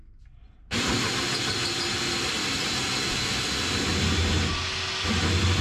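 Drill running a hole saw through the RV-7A's thin aluminum baggage-floor sheet. It cuts in with a steady whir about a second in and gets louder and deeper in the second half.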